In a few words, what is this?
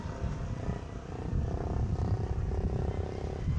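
motorcycle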